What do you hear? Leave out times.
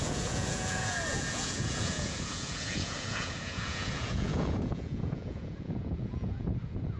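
Antonov An-225 Mriya's six turbofan engines on landing approach.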